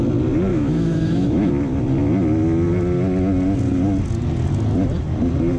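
Dirt bike engine under a rider on a trail, revved up and down in quick throttle blips, then held at a fairly steady pitch for a second or two before the blips resume near the end.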